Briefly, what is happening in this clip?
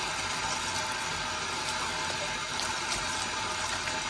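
A pot of curry is stirred with a wooden spoon, with two sharp knocks.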